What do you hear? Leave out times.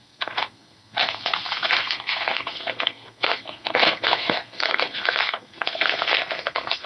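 A sheet of paper being handled, folded and creased by hand: irregular rustling and crinkling.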